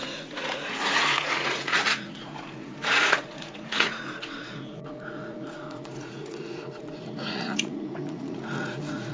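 A scuffle: a few short breathy gasps and rustling of clothes, the longest about a second to two seconds in, over a low steady drone.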